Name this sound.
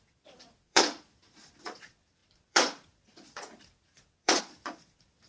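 water bottle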